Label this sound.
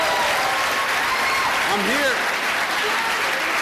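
crowd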